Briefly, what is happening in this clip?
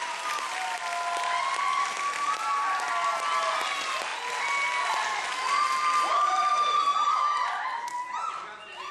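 An audience applauding and cheering loudly after an a cappella performance, with whoops and shouts over the clapping.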